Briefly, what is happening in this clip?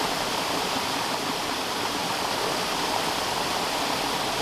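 Mountain stream cascading down a waterfall and rushing over large boulders: a loud, steady rush of water that never changes.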